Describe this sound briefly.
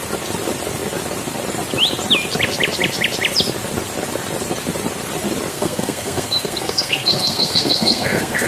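Steady rain pouring on waterlogged grass and puddles.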